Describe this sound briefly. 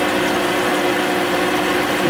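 Steady mechanical hum of aquarium equipment: a constant low drone over an even hiss, unchanging throughout.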